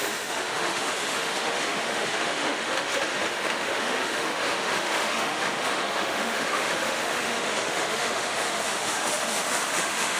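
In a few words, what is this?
freight train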